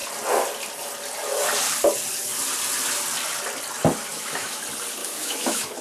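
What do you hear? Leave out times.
Handheld shower spray jetting water through a tumble dryer's condenser unit in a shower tray, flushing out trapped lint and hair.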